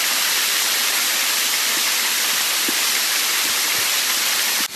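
Waterfall rushing as a steady, even hiss of falling water. Near the end it drops abruptly to a quieter hiss.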